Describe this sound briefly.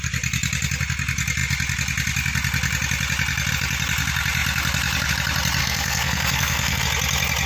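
Massey Ferguson 35 tractor's diesel engine running steadily under load while pulling a tillage implement through the soil.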